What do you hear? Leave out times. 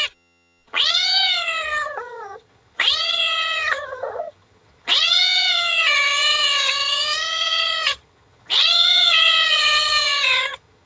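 An angry cat yowling over and over.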